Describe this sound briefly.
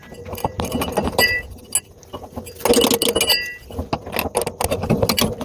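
Steel V-belt pulley clinking and scraping against a shaft as it is worked on by hand, with a run of sharp metal knocks and three short metallic rings.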